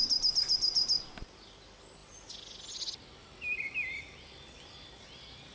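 Small songbirds singing: a fast, high trill of a dozen or so even notes that cuts off suddenly about a second in, then fainter short chirps and warbling calls.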